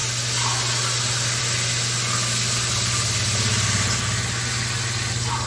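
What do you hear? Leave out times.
Water pouring steadily into a large aluminium cooking pot of browned pork pieces, filling it to boil the meat.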